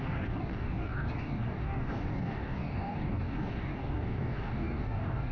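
Outdoor campus ambience: a steady low rumble with faint, indistinct voices of people walking by.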